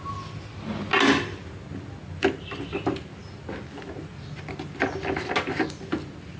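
Plastic-and-metal handling clunks and clicks as a MIG torch's connector is pushed into and screwed onto the front socket of an inverter welding machine. One sharp knock comes about a second in, followed by a run of lighter clicks and knocks.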